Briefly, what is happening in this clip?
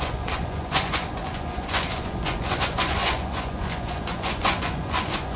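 Plastic speedcube layers turning fast by hand: rapid clacking in bursts separated by short pauses while a big cube is being speedsolved.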